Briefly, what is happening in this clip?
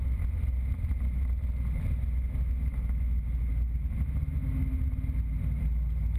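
Nissan 200SX drift car's engine running loudly, heard from inside the roll-caged cabin as a deep, steady drone with the revs shifting around.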